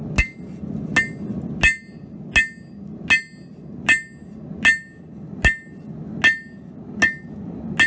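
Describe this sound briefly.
Blacksmith's hammer beating steel on an anvil.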